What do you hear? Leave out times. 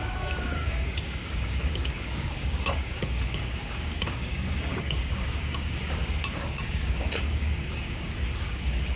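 Steady pulsing chirps of crickets, with short clinks of a metal spoon against a bowl and small eating sounds.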